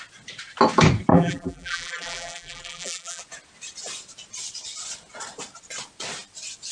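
Kitchen handling sounds as hand pies are set out on parchment paper on a sheet pan: faint rustling and light taps, broken about half a second in by a brief loud clatter of two or three knocks.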